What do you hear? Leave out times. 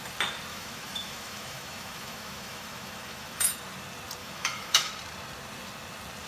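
Rawon spice paste with lemongrass sizzling in hot oil in a wok as it is stir-fried: a steady frying hiss with the spatula stirring.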